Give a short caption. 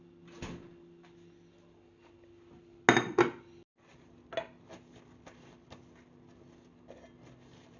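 Kitchen handling sounds: a knock.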